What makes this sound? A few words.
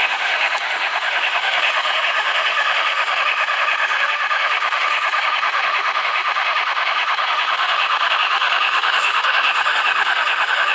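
model train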